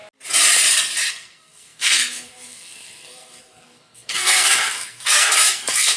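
Steel hand trowel scraping across tile and cement mortar, in several short strokes with pauses between, the last ones coming close together.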